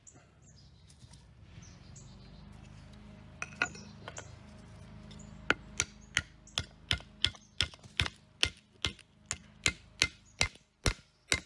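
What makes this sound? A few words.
strikes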